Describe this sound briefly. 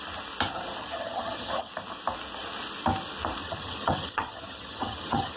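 Minced garlic sizzling in hot oil in a non-stick frying pan, being sautéed until lightly browned.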